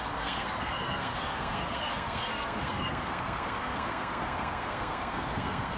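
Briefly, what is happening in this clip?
Steady outdoor background noise with small birds chirping.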